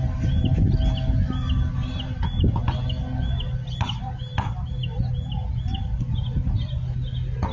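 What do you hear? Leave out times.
Basketball bouncing on an outdoor hard court: a few sharp, separate thuds.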